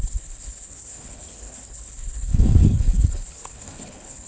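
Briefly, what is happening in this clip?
Steady high-pitched insect drone.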